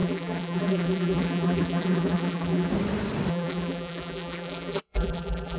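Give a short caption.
Bees buzzing.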